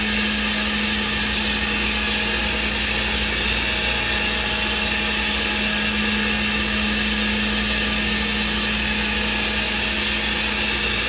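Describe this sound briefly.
Thermwood CNC router running steadily, its spindle giving a constant high hiss over a steady low hum, with no pauses or changes.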